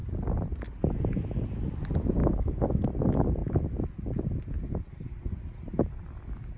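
Wind buffeting the microphone in irregular gusts, a low rumbling rush.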